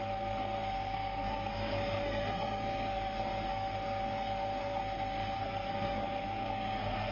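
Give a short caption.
Helicopter in steady flight: a constant engine and rotor drone with two unchanging whining tones over rushing air, picked up by a camera mounted outside the fuselage.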